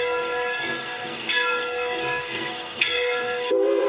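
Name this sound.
steam locomotive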